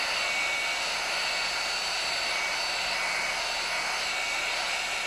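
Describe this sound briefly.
Heat gun running steadily, a rush of air with a thin high whine from its fan motor, as it blows hot air onto heat shrink tubing to shrink it.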